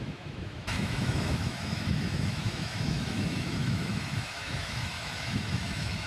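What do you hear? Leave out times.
Steam hissing from the standing rebuilt West Country class steam locomotive 34046 Braunton, with a low rumble underneath.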